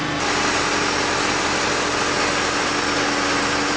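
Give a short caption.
A heavy vehicle's engine running steadily, a low hum that carries on through several cuts.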